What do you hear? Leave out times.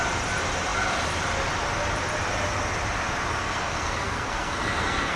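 Steady outdoor background noise: a low, even rumble and hiss of distant traffic with no distinct events.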